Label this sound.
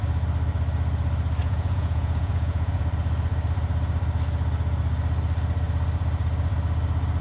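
vehicle engine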